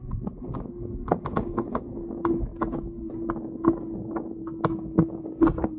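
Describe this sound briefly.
E-bike ticking and rattling irregularly.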